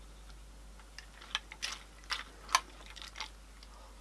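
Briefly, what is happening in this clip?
A metal spoon clinking against a bowl while someone eats: about ten short, sharp clicks, unevenly spaced.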